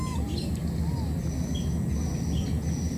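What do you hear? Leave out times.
A steady low rumble of outdoor background noise.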